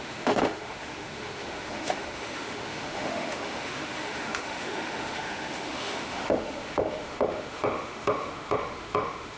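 A cleaver chopping roast pork on a wooden board: a steady run of sharp strokes, about two a second, that starts about six seconds in. Before it there is a steady hiss of meat frying in oil in a pan, with a few scattered knocks.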